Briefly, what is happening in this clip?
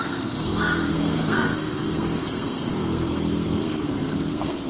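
Rice-field ambience: a steady high-pitched insect chorus over a lower continuous warbling.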